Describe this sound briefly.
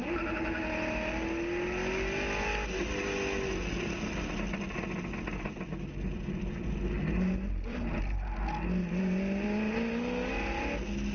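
Chevrolet Corvette Z06's V8 accelerating hard through the gears, its pitch climbing again and again and dropping back at each shift or lift off the throttle. Heavy wind rush on the outside-mounted camera runs beneath it.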